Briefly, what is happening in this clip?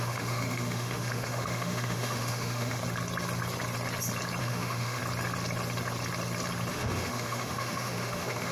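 Thick doro wat (Ethiopian chicken stew) bubbling and crackling as it simmers in a pot, over a steady low hum, with a few brief knocks.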